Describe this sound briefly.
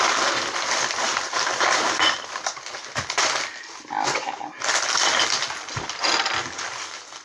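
A shipping envelope and clear plastic bags of Lego pieces being handled and opened: crinkling and rustling plastic, with short pauses.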